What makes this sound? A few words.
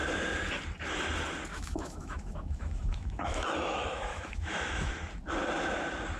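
breathing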